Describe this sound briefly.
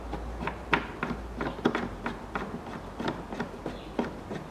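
Screwdriver driving the screws of a plastic air-filter housing lid in a car's engine bay: irregular small clicks and taps.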